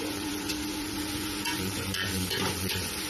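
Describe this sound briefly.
Sliced onions sizzling in hot oil in a large aluminium pot as they sauté toward golden brown.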